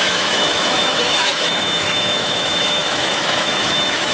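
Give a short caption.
ABW VGS 70 electric pressure washer running, its water jet hissing steadily against a motorcycle wheel.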